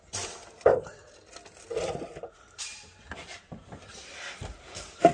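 Hard plastic clunks and rubbing as a coolant reservoir is handled and worked into its mount on the engine: a few sharp knocks, the loudest about a second in and another about five seconds in.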